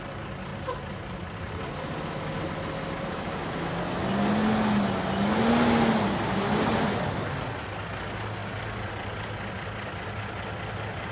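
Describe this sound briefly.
International 9400i semi tractor's Cummins ISX 450 inline-six diesel running as the truck is driven slowly.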